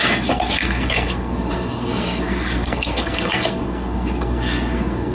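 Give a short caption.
A dog lapping water from a plastic bowl.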